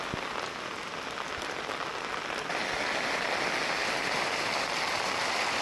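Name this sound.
rain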